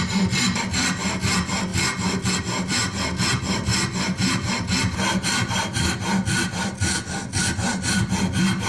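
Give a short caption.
Coarse file rasping across a beech-wood handle blank in rapid back-and-forth strokes, shaping the wood.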